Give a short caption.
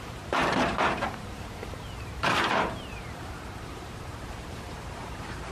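Disposable aluminium foil pans kicked over.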